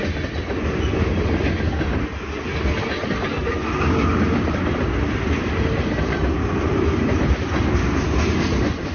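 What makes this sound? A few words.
freight train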